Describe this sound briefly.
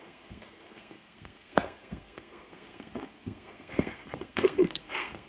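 Siamese cat rolling and kicking on a fabric sofa: irregular scuffles, light thumps and rustling of the upholstery.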